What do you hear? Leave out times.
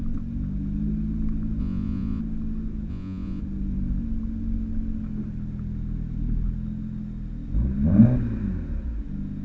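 2008 BMW 335i's twin-turbo straight-six running at low revs through its stock exhaust as the car rolls slowly.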